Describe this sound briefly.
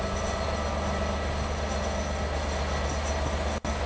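EWS Class 67 diesel-electric locomotive, with its two-stroke V12 engine, running past close by with a train of coaches.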